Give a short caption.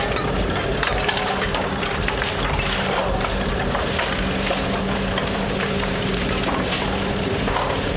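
Rotopress rotating-drum garbage truck running its compaction drum, a steady machine hum under the crackle and crunch of bags and boxes being drawn in and crushed.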